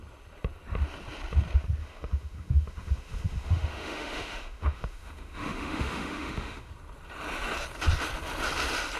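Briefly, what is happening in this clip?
Wind rumbling and buffeting on the microphone of a skier moving fast downhill, with the hiss and scrape of skis on hard-packed groomed snow that swells and fades with the turns.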